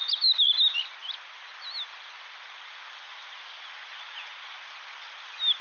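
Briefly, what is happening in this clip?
Crested lark singing.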